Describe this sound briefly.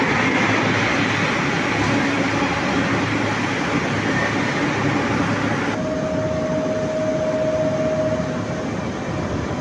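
Steel rolling mill machinery running: a loud, steady hiss over a low hum.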